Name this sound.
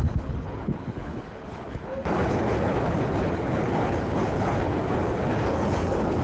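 train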